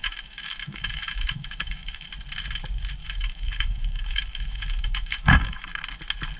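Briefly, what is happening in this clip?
Underwater sound: a constant fine crackling.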